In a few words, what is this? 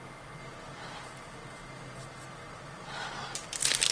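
plastic packet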